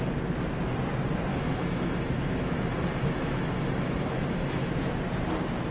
trainstation atmopheric+door 001
train doors + general platform sound
door-sound, field-recording, platform, rail, railway, railway-station, station, train, trains